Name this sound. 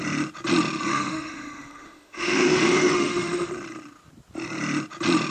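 animal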